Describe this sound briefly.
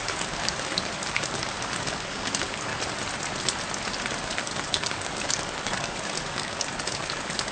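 Steady rain: a dense, even hiss with many small drops pattering.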